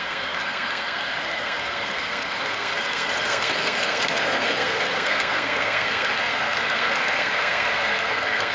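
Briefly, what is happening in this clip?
G-gauge model coal train, led by a 2-8-2 steam locomotive, running on garden-railway track. The sound of wheels on rails grows louder as it approaches.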